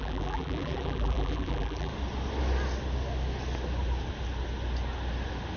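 Outdoor city ambience dominated by a steady low rumble, with a faint hiss of background noise.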